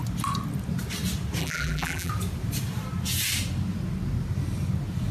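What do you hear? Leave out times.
Water dripping and splashing from a small aquarium fish net as it is lifted out of a bucket of water.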